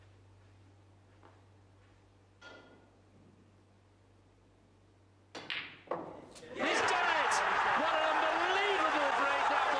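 Snooker balls clicking over a steady mains hum: a faint tick, then a sharp click with a short ring about two and a half seconds in, and a few loud knocks about five and a half seconds in. From about six and a half seconds in, loud cheering and shouting break out as the break is completed.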